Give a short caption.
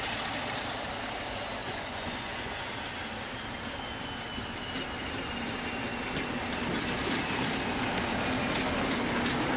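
British Rail Class 47 diesel locomotive with its Sulzer engine working as it hauls a train of coaches towards and past, getting louder as it comes close.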